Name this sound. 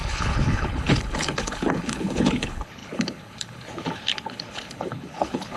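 water lapping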